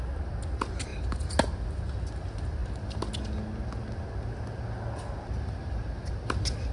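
Tennis ball pocking off rackets and bouncing on a hard court during a rally: a string of sharp, irregularly spaced pops, the loudest about a second in, over a steady low rumble.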